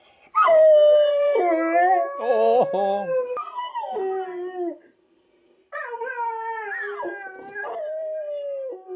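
Black Labrador howling and whining, a series of long wavering calls that slide up and down in pitch, with short breaks between them.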